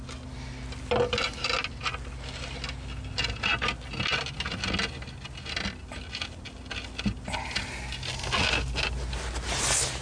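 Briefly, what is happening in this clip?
Scattered knocks, clicks and scraping from hands working parts under a dozer's belly.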